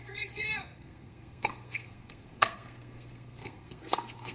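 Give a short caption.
Pickleball rally: paddles striking the plastic ball in sharp pops at irregular intervals, with brief calls from the players between shots.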